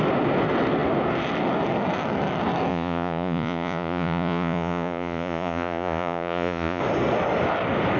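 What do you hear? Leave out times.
The twin afterburning turbofans of a Lockheed Martin F-22 Raptor make loud, continuous jet noise during a high-g display manoeuvre. The noise carries a slow, wavering sweep in pitch as the jet turns overhead.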